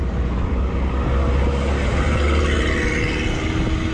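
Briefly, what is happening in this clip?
Wind buffeting the action camera's microphone on a moving road bike: a loud, steady low rumble of wind and road noise.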